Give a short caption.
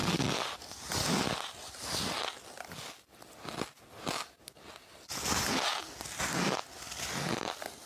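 Someone biting and chewing white, snow-like frosty ice.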